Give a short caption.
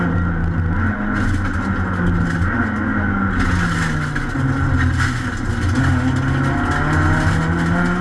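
Citroën C2 R2 rally car's four-cylinder engine at high revs, heard from inside the cabin. It pulls hard.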